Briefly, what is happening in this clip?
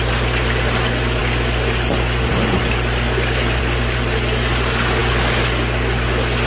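Steady low hum and watery rushing of a running water pump, with a large plastic fish-shipping bag crinkling and rustling as it is pulled open.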